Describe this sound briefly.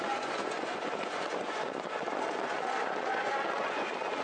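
Steady outdoor noise at a harness-racing track as trotters pulling sulkies go past, with a faint voice in the background.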